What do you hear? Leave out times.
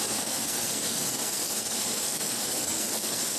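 Steady rush of a waterfall and of a stream cascading over boulders.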